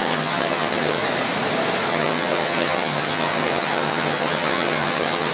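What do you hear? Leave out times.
Indoor fountain's water jets splashing steadily into its stone basin.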